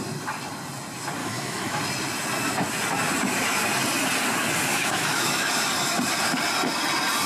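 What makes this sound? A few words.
steam locomotive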